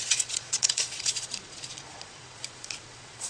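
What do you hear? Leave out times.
Cardstock being handled.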